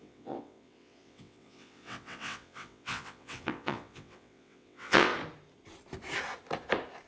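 Chef's knife sawing through peeled raw butternut squash and knocking on a plastic cutting board, in a series of separate strokes. The loudest stroke comes a little past the middle, followed by several quicker cuts near the end.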